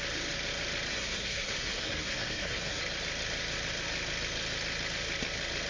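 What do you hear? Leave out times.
Vauxhall Frontera 4x4's engine idling steadily.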